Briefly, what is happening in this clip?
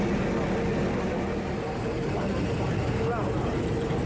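Passenger boat's engine running with a steady hum, with indistinct voices of people aboard.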